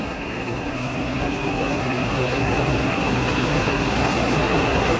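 Mercedes-Benz Actros truck's V8 diesel engine running with a steady low hum as the truck pulls slowly forward, growing gradually louder as it comes closer.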